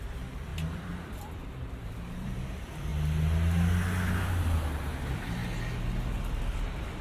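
Road traffic: a motor vehicle's engine running close by, swelling about three seconds in as it accelerates past, with tyre and traffic hiss.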